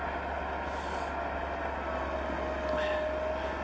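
Caterpillar D8 crawler bulldozer's diesel engine running steadily as the dozer drives in high gear, with a steady whine that sinks slightly in pitch.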